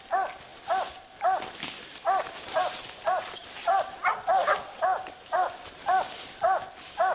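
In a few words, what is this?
dog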